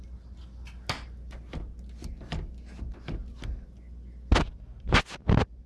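A string of sharp knocks, clicks and rubs from a phone being handled and moved, the loudest three about four and a half to five and a half seconds in, over a steady low hum.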